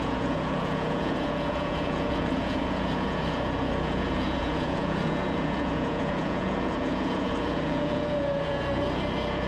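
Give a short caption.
Engine running at a steady speed, a constant loud drone with several fixed tones and no change in pitch.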